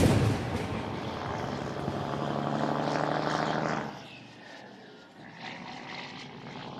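A machine engine comes in suddenly and runs loud with a steady drone that rises a little in pitch, then drops to a quieter running sound about three and a half seconds in.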